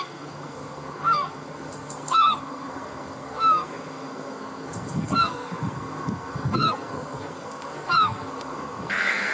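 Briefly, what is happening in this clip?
A flock of estuary waterbirds calling.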